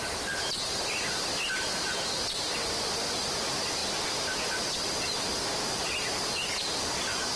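Bare-throated bellbird (araponga) calling in short, repeated notes at irregular intervals. The call is buried in heavy clipping distortion and hiss from a deliberately blown-out, maxed-volume edit.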